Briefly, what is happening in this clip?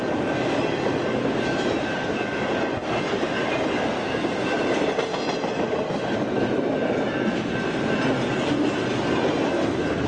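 Intermodal freight train of double-stack container and trailer well cars rolling past, with a steady rumble and clatter of steel wheels on the rail joints.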